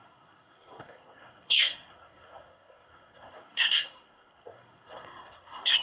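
A hand kneading a soft butter mixture with the palm against a glazed clay bowl: faint rubbing, with three short sharp squeaking sounds about two seconds apart as the hand pushes across the bowl.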